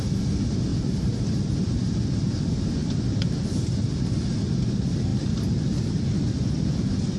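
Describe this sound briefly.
Airbus A340 jet airliner's engines and airflow, a steady low rumble heard from inside the passenger cabin as the aircraft climbs after takeoff.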